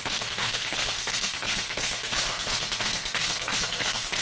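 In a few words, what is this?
boxing training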